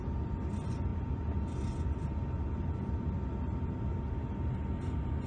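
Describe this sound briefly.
Steady in-flight cabin noise of a Bombardier CRJ-200 jet.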